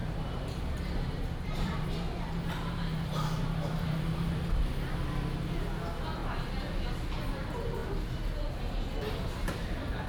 Puli Bus Station, Nantou County - In the bus station hall
bus station, In the station hall
Nantou County, Taiwan